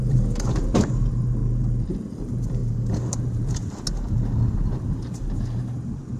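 A vehicle engine running steadily at low revs as it pushes a dead pickup up onto a trailer, with several sharp knocks and clanks from the truck and trailer.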